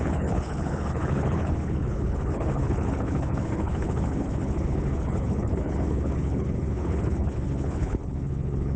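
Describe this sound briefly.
Steady engine and rotor noise of a light helicopter, heard from inside its doors-off cabin.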